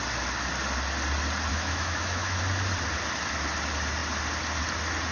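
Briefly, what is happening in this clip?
Spring creek water spilling and trickling through a stick-and-mud dam: a steady rush.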